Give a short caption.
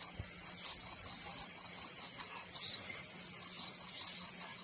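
A dense insect chorus.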